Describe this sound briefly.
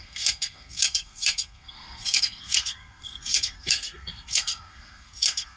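Hand blade shears snipping through sheep's fleece: crisp metallic snips in quick runs of three to six, with short pauses between the runs.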